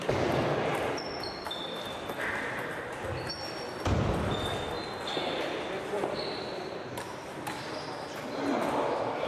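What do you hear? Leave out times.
Table tennis balls clicking off bats and tables, in quick rallies from several matches at once in a sports hall, over a murmur of voices.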